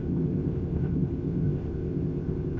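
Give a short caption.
Jet airliner cabin noise while taxiing after landing: a steady, loud rumble with a hum.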